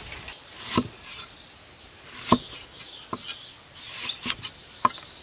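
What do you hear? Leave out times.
Large knife cutting on a wooden chopping block.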